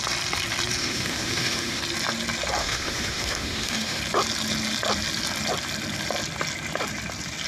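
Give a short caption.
Chicken pieces and onions sizzling steadily in a frying pan over a wood fire.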